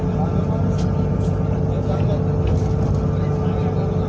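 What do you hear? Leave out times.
Cabin noise of a moving metro bus: a steady low engine and road drone with a constant hum, and small rattles and clicks scattered through it.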